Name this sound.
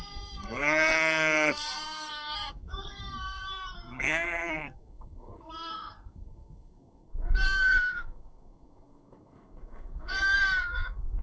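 livestock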